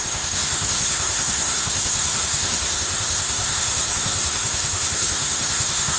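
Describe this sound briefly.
Large sawmill band saw ripping a beam of white teak (gmelina): a loud, steady machine noise with a bright high hiss of the blade running through the wood.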